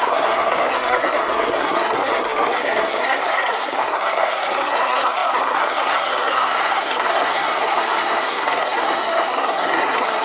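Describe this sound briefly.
Mi-24/35 Hind attack helicopter flying a low display pass: its turbines and rotor make a loud, steady noise with a thin high whine running through it. The sound dips briefly.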